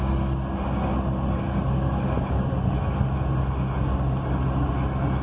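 Dubai Metro train running along its elevated track, heard from inside the carriage: a steady rumble of wheels on rails with a low, even hum.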